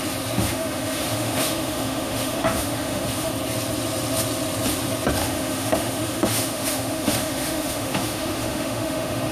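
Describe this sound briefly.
Chicken wings sizzling as they fry in a non-stick wok over a steady hum.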